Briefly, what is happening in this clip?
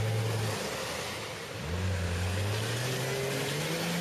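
Nissan Patrol GR off-roader's engine revving up and down under load as the 4x4 churns through deep mud. The revs climb and drop several times.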